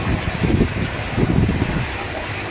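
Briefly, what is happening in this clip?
Steady rush of running water.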